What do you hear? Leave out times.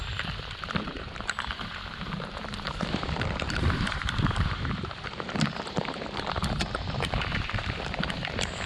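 Rain falling on the lake and the boat, a steady hiss with many sharp little drop ticks and a low rumble underneath.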